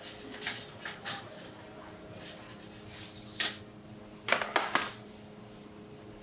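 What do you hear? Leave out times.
Metal baking trays clattering against a stainless steel bakery rack as they are handled and set down.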